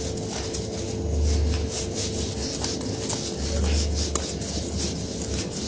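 Homemade cardboard seismograph being shaken while its paper strip is wound through: a sketch pen scratches and rubs across the moving paper, with small clicks and a low rumble swelling about every two seconds from the shaking.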